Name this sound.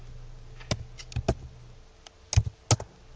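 keyboard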